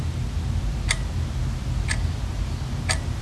Sound effects > Objects / House appliances
Sound of a vintage, mid-century modern Elgin starburst wall clock ticking.